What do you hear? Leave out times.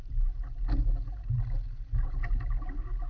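Small canoe riding on choppy open sea: water slapping and knocking against the hull over a steady low rumble.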